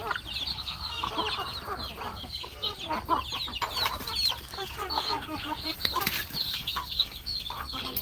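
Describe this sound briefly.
A flock of chickens feeding: many chicks peeping in a dense, continuous high chatter.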